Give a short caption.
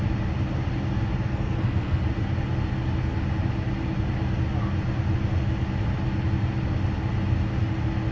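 Airliner taxiing slowly on the ground, heard from inside the cabin: a steady jet-engine drone and low rolling rumble with a few constant humming tones, unchanging throughout.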